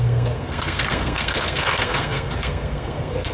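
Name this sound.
plastic bag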